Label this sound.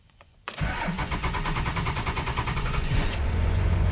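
diesel engine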